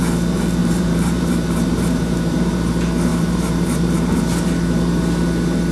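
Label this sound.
clinking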